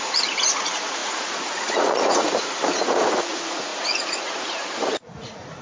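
Small birds chirping over a steady outdoor hiss, with two short, rough bursts of noise about one and a half and two and a half seconds in; the sound cuts off abruptly near the end.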